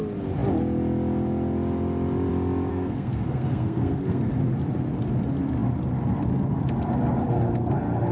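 In-cabin sound of a 2023 Camaro SS 1LE's 6.2-litre naturally aspirated V8 at track speed, running at a steady pitch. Less than a second in, the pitch and level dip briefly. From about three seconds the engine note turns rougher and less even, and it starts rising again near the end.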